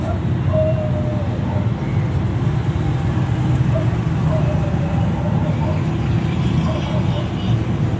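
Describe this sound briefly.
Steady low rumble of background noise, with faint distant voices now and then.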